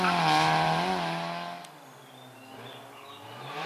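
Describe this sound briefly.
Small race car's engine revving hard, its pitch climbing and dropping again and again as the driver accelerates, shifts and brakes between slalom cones.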